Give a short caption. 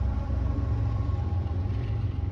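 Double-stack container freight train passing close by: a steady low rumble of wheels on rail.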